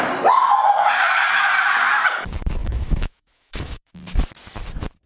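A person screaming, a strained drawn-out cry that rises in pitch about half a second in. About two and a half seconds in it cuts to crackling video static that stutters on and off.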